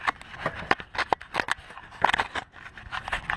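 A quick, irregular run of sharp clicks and scrapes with rustling: close handling noise over dry leaves and twigs.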